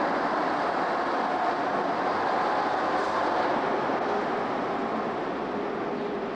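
First-generation British Rail diesel multiple unit pulling out, its underfloor diesel engines running steadily as the train moves off.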